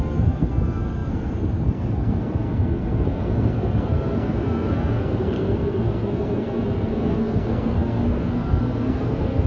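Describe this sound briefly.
JNR 185 series electric train running, heard through an open window with heavy wind and rolling noise.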